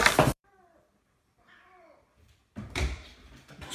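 A cat meowing twice, short and faint, about a second apart. Loud bursts of noise come at the start, ending abruptly, and again near the end.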